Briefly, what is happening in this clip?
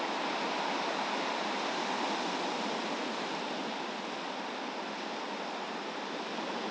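Ocean surf breaking on a beach of volcanic rock and sand, with wind.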